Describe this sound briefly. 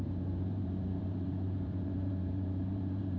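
Cessna Grand Caravan's Pratt & Whitney PT6A turboprop running at takeoff power, heard inside the cabin.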